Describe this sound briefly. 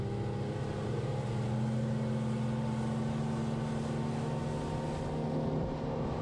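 Yamaha 300 four-stroke V6 outboard motor being throttled up.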